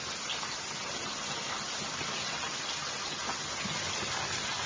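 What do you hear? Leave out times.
Heavy rain falling steadily on garden shrubs and leaves.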